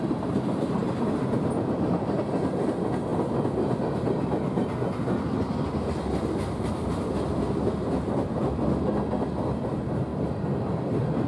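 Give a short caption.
Freight train cars rolling past at speed close by: a steady, loud rumble and clatter of steel wheels on the rails.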